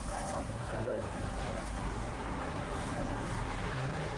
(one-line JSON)
{"title": "Cheap tomatoes, Turkish supermarket", "date": "2011-09-24 12:20:00", "description": "Everyday sound in busy Turmstraße", "latitude": "52.53", "longitude": "13.33", "altitude": "40", "timezone": "Europe/Berlin"}